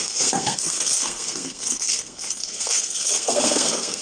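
Plastic bag around a portable keyboard crinkling and rustling irregularly as the keyboard is handled and lifted out of its box.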